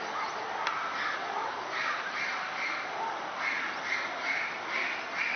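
Short animal calls repeated in quick runs, several a second, growing more frequent from about one and a half seconds in, over steady background noise.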